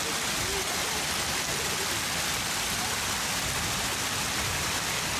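Erupting geyser and its boiling runoff: a steady, even hiss and rush of spraying hot water and steam.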